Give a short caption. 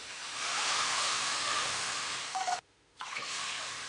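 Water poured from a steel cup into a hot stainless steel kadai of sautéed onions and tempering.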